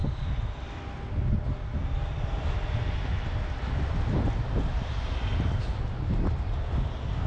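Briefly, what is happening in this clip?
Wind buffeting the camera's microphone in a snowstorm, a steady heavy rumble, with scattered knocks and brief swishes over it.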